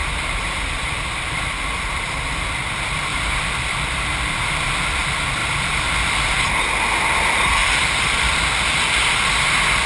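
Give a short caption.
Longboard rolling fast down a steep asphalt hill: the steady rush of wind on the microphone and the roar of the wheels on the road, growing slowly louder as speed builds.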